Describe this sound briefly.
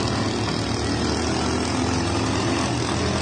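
Several lawn tractor engines running at once, revving up and down in overlapping pitches as the tractors drive and jostle.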